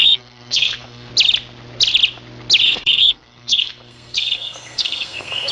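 A sparrow chirping: a short, loud cheep repeated about every two-thirds of a second, with other chirps overlapping from about four and a half seconds in.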